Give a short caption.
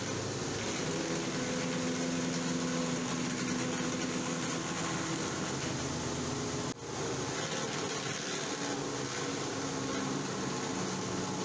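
Small single-cylinder stationary diesel engine running steadily, belt-driving a wood crusher's rotor.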